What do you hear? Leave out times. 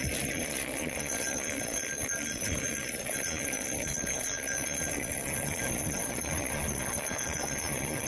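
Mountain bike riding over a dirt singletrack.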